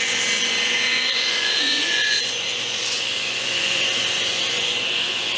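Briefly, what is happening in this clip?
Steady hiss of running workshop machinery.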